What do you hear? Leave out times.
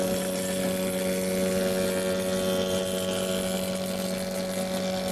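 Startrite PT 260 planer-thicknesser switched on.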